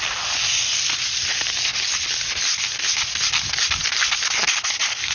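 Sheet of 400-grit sandpaper rubbed by hand over the oxidised painted fiberglass hull of a 2005 Sea-Doo RXT, dry sanding in rapid repeated strokes. A continuous high hiss.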